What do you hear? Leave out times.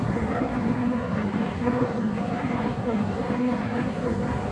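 Steady drone of running industrial machinery, several constant tones over a noisy hum, unchanging throughout.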